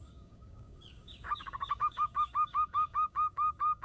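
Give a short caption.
Zebra dove (perkutut) female call, the 'nutut ngerot' used to lure wild birds.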